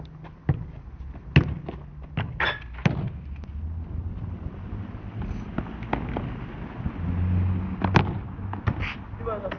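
Football being kicked: a series of sharp thuds of a boot striking the ball, the loudest about one and a half seconds and eight seconds in, over a steady low rumble.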